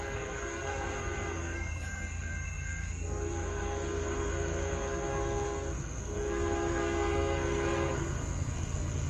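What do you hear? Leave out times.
Air horns of three diesel-electric GE locomotives leading a fast intermodal freight train, sounding a series of long and short blasts as the train approaches.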